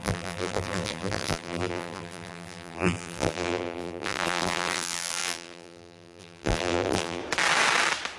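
Fireworks going off: a series of sharp bangs and pops, with three hissing rushes of about a second each. A rocket climbs, and its aerial shell bursts into a spray of stars.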